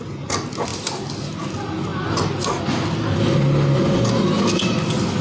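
Newspaper glued over cardboard being handled and its corner cut off: paper rustling with a few sharp clicks, over a low hum that swells in the second half.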